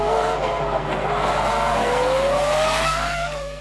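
Formula One racing car engine accelerating, its pitch climbing steadily for about three seconds before fading away near the end.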